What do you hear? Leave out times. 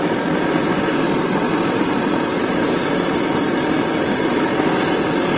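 Gas brazing torch burning with a steady rushing roar, its flame heating the copper pipe joint at the split AC outdoor unit's service valve so the leaking valve can be unsoldered and replaced.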